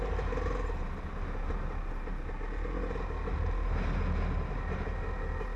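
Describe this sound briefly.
Dirt bike engine running while ridden, heard close-up from the rider's helmet, with the revs rising and falling as the throttle opens and closes.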